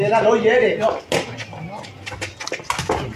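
People talking, with several sharp cracks of the sepak takraw ball being kicked back and forth during a rally.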